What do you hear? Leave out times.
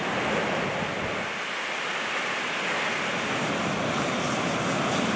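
Rushing mountain river: steady whitewater noise over rocks, its low rumble thinning briefly a few times.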